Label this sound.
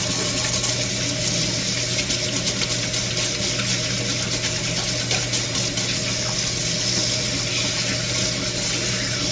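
water tap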